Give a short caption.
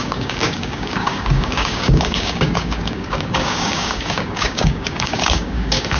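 Cash binders, one with a clear plastic cover, being handled and laid on a wooden tabletop.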